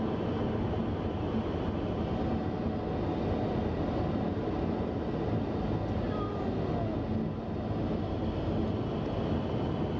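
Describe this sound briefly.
Steady road noise heard from inside a moving car's cabin: tyres running on the pavement and the car's engine at cruising speed, with no change in level.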